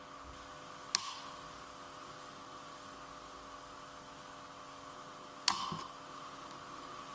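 Two sharp metal clinks, about four and a half seconds apart, the second louder with a brief ring, as the gears and shafts of a Peugeot-Citroën manual gearbox are handled in their housing, over a steady hiss and hum.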